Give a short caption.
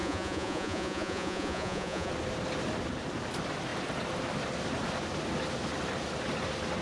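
Alluvial gold concentrating equipment running: a steady rush of water and gravel slurry through the machine over a constant mechanical hum.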